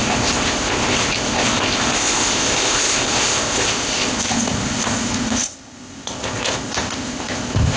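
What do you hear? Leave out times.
Handling noise from people carrying jackets and bags: rustling and small clicks, with footsteps, over a steady low hum.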